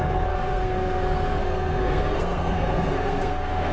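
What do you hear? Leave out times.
Kubota SVL95-2s compact track loader's diesel engine running steadily as the machine drives, heard from inside the cab: a constant low drone with a steady hum over it.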